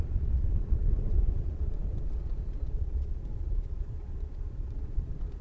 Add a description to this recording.
I have been exploring the soundscape of my commute and listening specifically in my car along my most regularly driven route - the A4074. This is the sound inside the car in the middle of a windy and rainy storm, with the wind buffeting the vehicle and the passing wash of the traffic. It's a bit low as I had the mics down quite low to cope with the hardcore rumble of the road.